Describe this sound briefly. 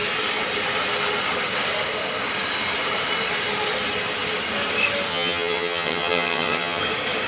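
Freight train's container flat wagons rolling past on a curve, the steel wheels squealing in several shrill held tones over the rumble of the wheels.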